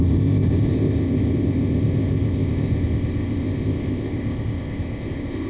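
Diesel-electric freight locomotive (BNSF 4183) and its train rumbling past and moving away, the low engine and wheel rumble dying down steadily to a faint distant rumble.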